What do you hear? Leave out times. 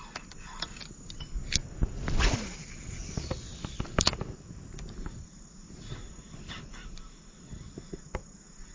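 Steady high insect drone over scattered clicks and rustles of a fishing rod and spinning reel being handled.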